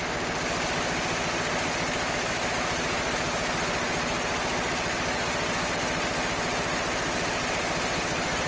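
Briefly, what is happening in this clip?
A sawmill's powered log saw running steadily while mahogany logs are fed through it by hand, a loud, even machine drone mixed with the saw cutting the wood.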